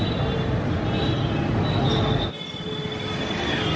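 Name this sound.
street traffic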